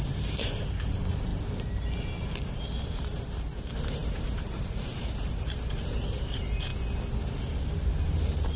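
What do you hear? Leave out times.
Insects singing in a steady, high, continuous trill.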